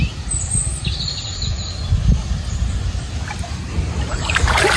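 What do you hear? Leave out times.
Footsteps wading through shallow floodwater on a road, each step a splash, at a steady walking pace.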